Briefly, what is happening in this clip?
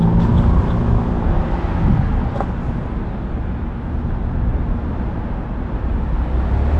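Street traffic: motor vehicles running close by.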